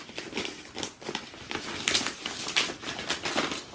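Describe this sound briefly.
Sheet of paper being folded and crumpled in the hands.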